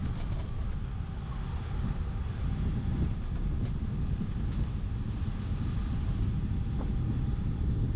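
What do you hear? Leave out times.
Steady wind and road rumble on the microphone of a camera riding on a moving vehicle, with a faint, even engine drone underneath.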